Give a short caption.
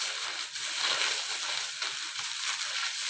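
Thin clear plastic bags crinkling and rustling as they are handled, opened and filled: an irregular, continuous crackle that swells and fades with the handling.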